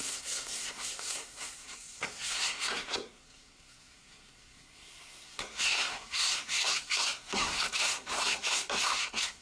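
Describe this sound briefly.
A scraper rasping across the hot cast-iron top of a Vevor 22-inch flat-top griddle in quick repeated strokes, clearing off residue loosened by water.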